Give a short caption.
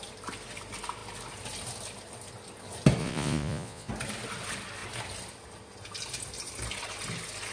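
Tap water running into a stainless steel sink while dishes are washed by hand, with several sharp clatters of plates and metal bowls knocking against each other and the sink.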